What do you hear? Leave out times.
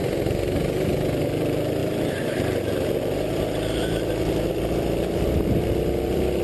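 Racing kart engine heard from onboard, running hard, its note climbing as the kart accelerates and dropping as it slows for corners.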